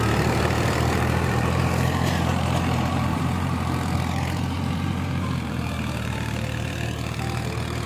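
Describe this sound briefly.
Tractor engine running steadily with a low, even drone.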